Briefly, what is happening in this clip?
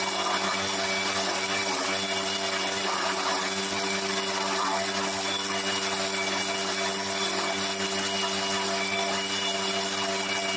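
Home-made wood lathe's electric motor running at a steady hum while a chisel cuts a spinning wooden fishing-lure blank.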